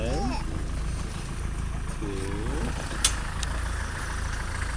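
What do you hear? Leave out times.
Vehicle engine idling with a low, steady rumble.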